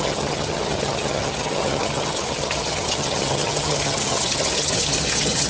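Heavy rain pouring onto flooded pavement, a steady dense hiss with many small drop splashes. It grows somewhat louder and fuller near the end, where water streams down off a shelter roof and splashes onto the ground.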